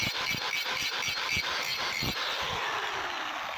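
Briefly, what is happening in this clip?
Angle grinder grinding a steel billhook blade: a high-pitched whine with rapid rhythmic pulsing as the disc is worked along the blade.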